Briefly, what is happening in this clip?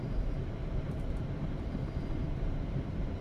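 Car cabin noise while driving on a paved road: a steady low rumble of engine and tyres.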